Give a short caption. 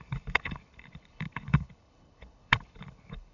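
Irregular knocks, clicks and rustling from a body-worn action camera being jostled as its wearer moves about in long grass.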